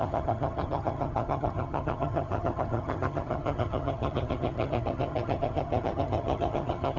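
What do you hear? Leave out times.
Coal-fired steam locomotive working hard, its exhaust beating in a rapid, even rhythm over a heavy rumble; it is throwing sparks from the chimney.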